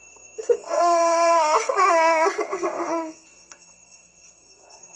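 A child's voice letting out a long, drawn-out whining wail, held almost on one pitch for about two seconds starting about a second in. It is an acted tantrum cry.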